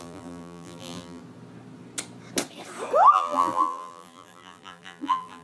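Several sharp slap-like smacks, then a short, loud squeal that rises and falls in pitch about three seconds in, with a few smaller smacks and cries near the end, over a steady low hum.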